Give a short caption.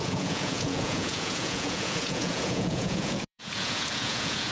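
Heavy rain pouring down steadily in a thunderstorm.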